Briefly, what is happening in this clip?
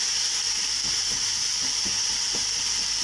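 Sliced onions and curry leaves sizzling steadily in hot oil in a frying pan, with a few light knocks of a spatula stirring them.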